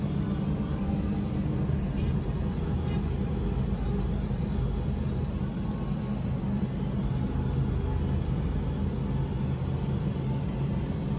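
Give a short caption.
BMW E36's engine running hard at lap speed, a loud steady drone heard from inside the stripped cabin, with road and wind noise under it.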